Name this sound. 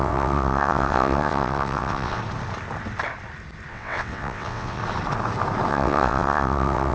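skateboard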